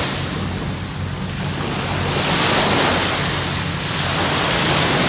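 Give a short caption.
Small waves breaking and washing up on a sandy beach.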